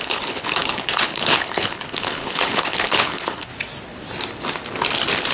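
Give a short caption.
Plastic postal mailer being opened and the plastic-wrapped contents handled: continuous crinkling and rustling of plastic with many small sharp crackles.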